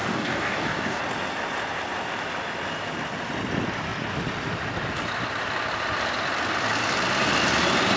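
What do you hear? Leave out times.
Heavy diesel trucks driving slowly past one after another, engines running.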